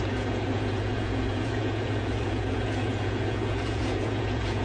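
Steady low hum with an even hiss: room background noise, with no distinct events.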